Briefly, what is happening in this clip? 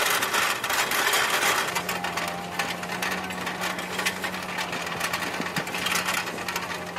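Spring-wire tines of a hand-pulled Two Bad Cats tine weeder scratching and rattling through loose soil, a dense fine crackle of many small clicks.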